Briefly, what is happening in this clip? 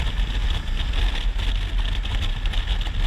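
Honda Africa Twin DCT's 1000 cc parallel-twin engine running steadily while the motorcycle is ridden, under a steady rush of wind and road noise.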